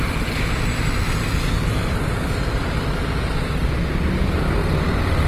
Guangfu Rd., Yilan City - walking in the Street
Traffic Noise, Fire warning sound, Postman messenger sound, Binaural recordings, Zoom H4n+ Soundman OKM II
Yilan County, Taiwan, 5 November 2013, 09:20